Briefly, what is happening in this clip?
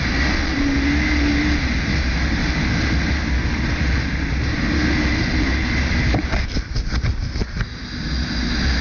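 Race quad's engine running hard under throttle over dirt, loud and steady.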